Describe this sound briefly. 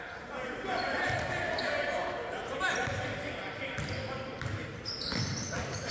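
Basketballs being dribbled on a hardwood gym floor: repeated thumps ringing in a large hall, mixed with players' voices.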